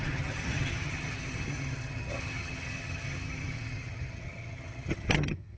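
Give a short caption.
Honda Transalp XL700V V-twin motorcycle engine running steadily while riding, with wind rush.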